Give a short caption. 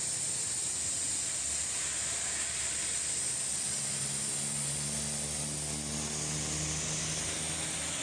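Road traffic passing.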